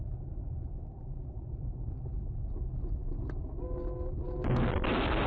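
Car driving on a snowy road heard from inside the cabin: a steady low rumble of engine and road noise. Near the end comes a brief steady tone, then a loud burst of harsh noise that lasts over a second.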